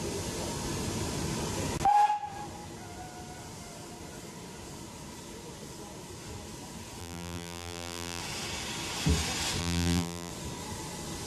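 Steam locomotive letting off steam in a steady hiss, with one short whistle blast about two seconds in that sags slightly in pitch as it dies away. The hiss swells louder for a couple of seconds near the end.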